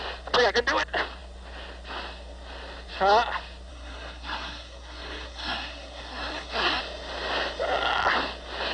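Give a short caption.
A fighter pilot's strained breathing and grunts under G, heard through the oxygen-mask microphone during aerial combat maneuvering.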